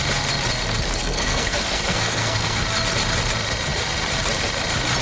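Tractor engine running steadily with a low, even hum.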